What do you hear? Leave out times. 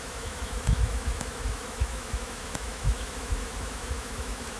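Bees buzzing steadily around flowering willow catkins, a constant hum.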